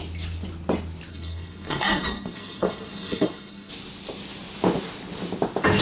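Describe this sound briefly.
Dishes and cutlery clinking and knocking against each other in a kitchen sink during hand washing-up, with water splashing.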